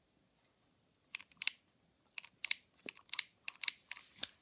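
Sharp, irregular clicks, about nine over three seconds, from a Baby Born doll's belly button being pressed again and again to pump out the water it was fed.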